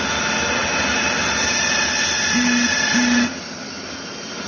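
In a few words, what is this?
machine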